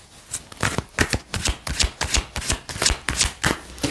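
A deck of tarot cards being shuffled by hand: a quick run of crisp card slaps, about five a second, starting about half a second in.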